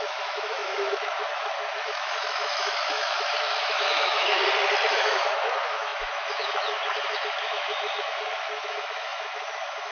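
A motor vehicle passing by on the street, its noise swelling for a few seconds and fading, over steady outdoor noise.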